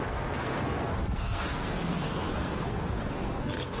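Wind buffeting the microphone over waves washing against a rock breakwater: a steady rushing with an uneven low rumble.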